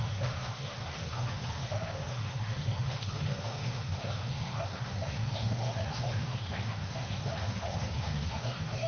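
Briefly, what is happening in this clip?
Aquarium water running and splashing steadily into the tank.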